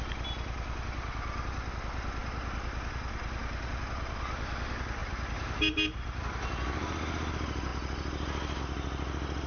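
Royal Enfield Interceptor 650's parallel-twin engine running as the bike rides along. A vehicle horn beeps briefly about five and a half seconds in, and the engine's low note changes about a second later.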